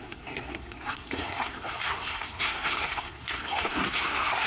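Shallow muddy water splashing and sloshing as a person wades through it, a run of irregular splashes that grows busier toward the end.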